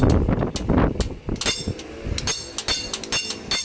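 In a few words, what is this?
sledgehammer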